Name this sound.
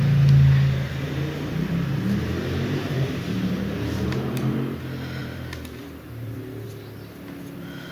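engine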